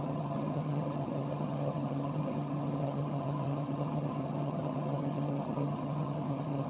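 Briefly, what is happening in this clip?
Tomato paste and onions sizzling steadily in a frying pan while a wooden spatula stirs and scrapes them.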